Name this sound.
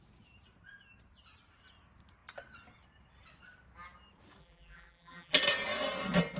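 glass jars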